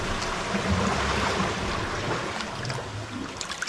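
Steady rush of sea water, with irregular low rumbles and a few faint ticks near the end.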